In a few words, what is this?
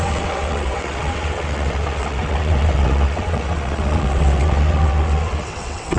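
heavy machinery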